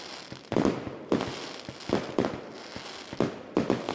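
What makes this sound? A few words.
fireworks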